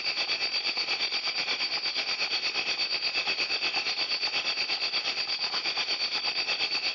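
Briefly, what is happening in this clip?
A chorus of crickets chirping in a steady, high-pitched drone of rapid, even pulses.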